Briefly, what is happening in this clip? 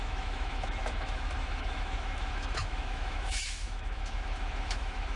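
Detroit Series 60 diesel of a 2010 Pierce Velocity fire engine running steadily, heard from inside the cab.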